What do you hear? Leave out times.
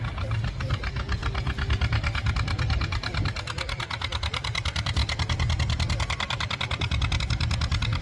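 Vintage farm tractor engine running, a loud, steady, rapid chugging beat.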